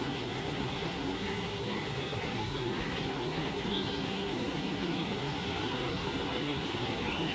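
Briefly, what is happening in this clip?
Outdoor ambience of scattered bird chirps and short whistles over a steady low background rumble.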